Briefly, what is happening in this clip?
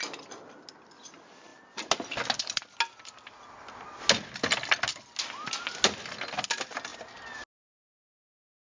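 Metal baseball bat smashing ornaments on top of a wooden bureau.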